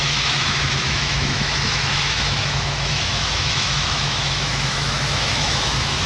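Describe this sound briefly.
Two Rolls-Royce Trent 700 turbofans of an Airbus A330-200 running steadily at low taxi power as the airliner rolls slowly: a constant jet drone with a steady low hum underneath.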